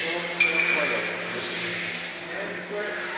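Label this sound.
metal clink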